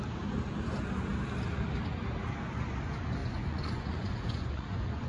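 Steady road traffic noise: a low hum of cars and trucks passing on a highway overpass.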